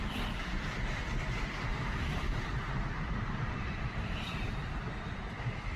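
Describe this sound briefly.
Steady road and engine noise of a moving car, heard from inside the cabin.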